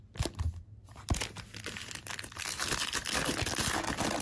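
Foil wrapper of a trading card pack being torn open and crinkled. A few light clicks come first, then steady crackling and tearing from about two seconds in.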